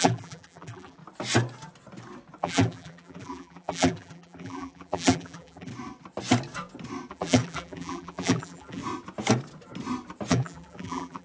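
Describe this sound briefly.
Crossley O115 single-cylinder horizontal heavy-oil engine running slowly.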